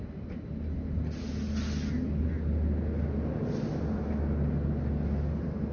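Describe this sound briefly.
Passenger train coaches rolling past close by on a steel truss rail bridge.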